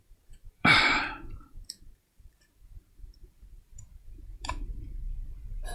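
A person sighs about a second in, then a few faint clicks as a hard drive's stiff controller circuit board is worked loose from the drive by hand.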